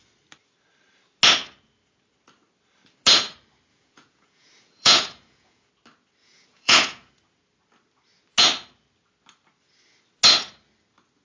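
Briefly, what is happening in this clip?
Hand hammer striking a red-hot bar of forge-welded steel-cable billet on an anvil: single sharp blows, each ringing briefly.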